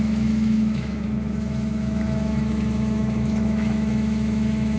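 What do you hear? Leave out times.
SANY crawler excavator's diesel engine running at a steady pitch while the boom lifts a full bucket of rock out of the pit.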